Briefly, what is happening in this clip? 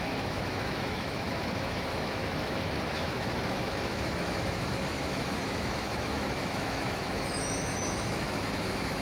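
Busscar Vissta Buss coach's diesel engine running as it pulls in and comes to a stop.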